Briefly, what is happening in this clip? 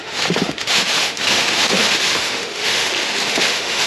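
Plastic bags and plastic-wrapped packages rustling and crinkling irregularly as gloved hands rummage through them.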